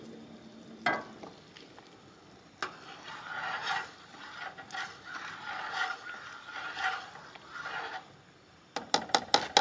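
A spoon stirring and scraping through a pot of lentil stew, with a quick run of about seven sharp clinks near the end.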